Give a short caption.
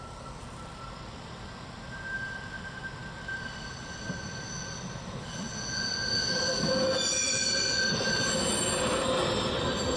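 St-Bernard Express regional electric train passing close by, with a rumble and high, steady metal-on-metal squealing from its wheels.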